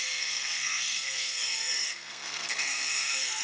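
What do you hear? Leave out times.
Shop power tools cutting plywood in a run of short takes, each starting and stopping abruptly.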